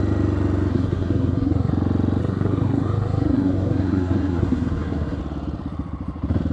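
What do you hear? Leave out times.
1994 Honda XR650L's air-cooled single-cylinder four-stroke engine pulling away and running under way as the bike is ridden.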